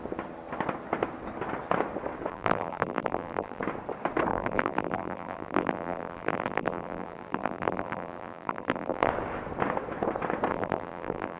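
Aerial firework shells bursting in a rapid, continuous barrage: overlapping bangs and crackles, several a second. The barrage eases briefly about seven to eight seconds in, then picks up again.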